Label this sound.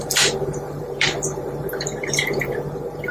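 drain pump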